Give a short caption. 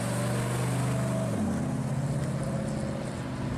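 Engine and exhaust of a 1957 Chevrolet Bel Air accelerating away from a standstill, its pitch climbing steadily.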